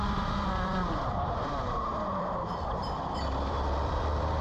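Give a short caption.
Rotax Max 125 cc two-stroke kart engine heard onboard at racing speed, loud.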